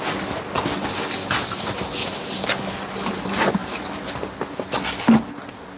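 Scattered scrapes and taps from tile-laying tools working cement mortar, with one sharp knock about five seconds in.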